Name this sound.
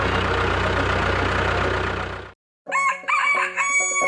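rooster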